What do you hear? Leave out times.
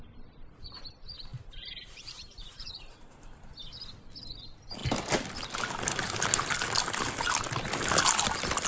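Birds chirping and singing throughout.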